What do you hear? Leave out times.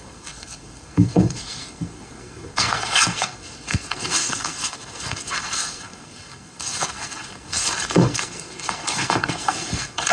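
Hands handling the contents of a smartphone box: paper leaflets and packaging rustling and crinkling in irregular swishes, with a few sharp knocks of objects against the table.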